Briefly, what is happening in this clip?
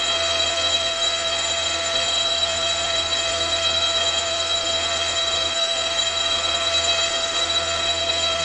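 Steady electrical hum and whine made of several fixed tones, unchanging throughout, with no crash or impact sounds.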